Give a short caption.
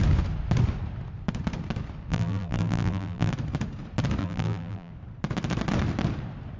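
Aerial firework shells bursting in a rapid series of sharp bangs, each trailing off in an echoing rumble.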